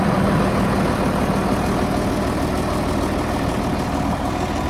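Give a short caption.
International 1066 tractor's turbocharged diesel engine running at a steady idle.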